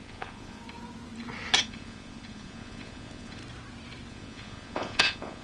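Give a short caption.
Janggi (Korean chess) pieces slapped down on a wooden board.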